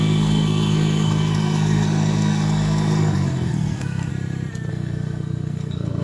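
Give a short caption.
Small engine of a riding rice transplanter running steadily as the machine plants seedlings in a flooded paddy.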